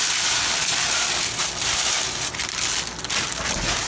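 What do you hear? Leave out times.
Sheet of floral wrapping paper and a plastic zip-top bag crinkling and rustling as they are handled.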